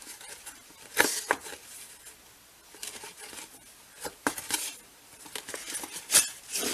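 Paper and a cloth strip being handled while hand-stitching: soft rustling and crinkling, with a handful of sharp clicks and taps scattered through it.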